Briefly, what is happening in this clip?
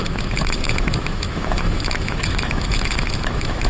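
Wooden sled's runners hissing and scraping over packed snow on a steady downhill run, with scattered knocks and rattles from the sled over bumps.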